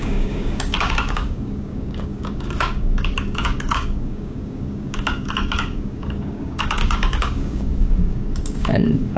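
Typing on a computer keyboard: short runs of keystrokes with brief pauses between them, as an email address is typed in.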